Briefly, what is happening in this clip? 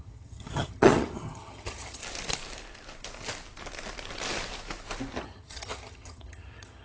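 Clear plastic bags crinkling and rustling as plastic model kit sprues are handled and pulled out of them.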